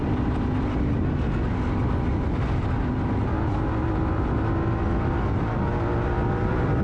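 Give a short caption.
Honda Talon 1000R side-by-side's parallel-twin engine running hard at speed, heard from on board, its note holding steady with slight rises and dips in pitch over a constant rushing noise.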